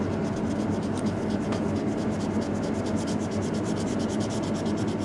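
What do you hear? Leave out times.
Black felt-tip marker scratching on paper in quick back-and-forth strokes, colouring in a filled area.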